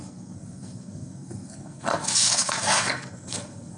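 Paper pages of a picture book rustling as they are turned, a short run of crisp rustles about two seconds in.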